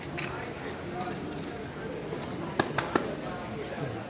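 Voices of several people talking, with three sharp clicks close together about three seconds in.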